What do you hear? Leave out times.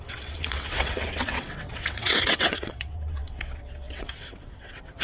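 A fabric camouflage shovel pouch being pulled open by hand.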